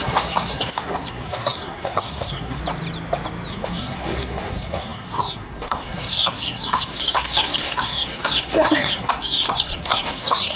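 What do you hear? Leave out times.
Baby chicks peeping continuously in rapid, high, falling cheeps, with hens clucking under them.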